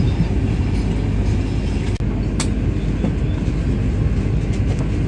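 Steady low rumble inside the cabin of a parked turboprop airliner, with a single sharp click about two and a half seconds in.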